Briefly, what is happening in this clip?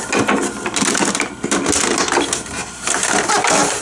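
Hard plastic clicking, rattling and scraping as a Micro Machines Speedway Rig toy semi-truck is handled and its hinged trailer panels are folded open into the racetrack playset.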